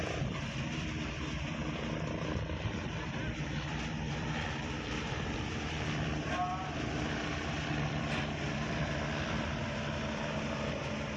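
Cargo ship's engine running steadily: a constant low hum with a broad rushing noise over it.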